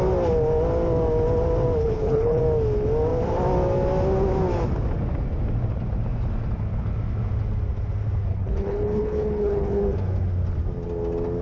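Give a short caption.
Side-by-side UTV engine running hard while driving over sand dunes, its pitch rising and falling with the throttle, over a steady low rumble of wind and driveline.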